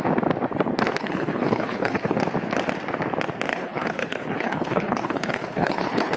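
Fireworks and firecrackers going off: a dense, unbroken crackling with many overlapping pops.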